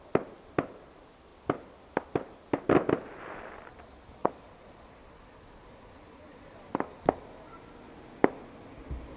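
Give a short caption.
Fireworks display.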